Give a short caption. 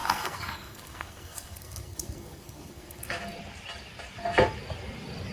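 Metal hook scraping and clanking on a baking tray in a wood-fired clay oven.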